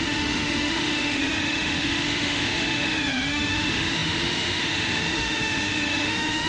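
FPV quadcopter's brushless motors and props whining steadily in flight, heard close up from the onboard camera. The pitch sags briefly about three and a half seconds in and dips and rises again near the end.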